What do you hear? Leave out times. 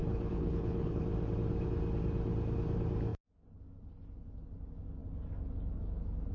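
Boat engine running with a steady low hum.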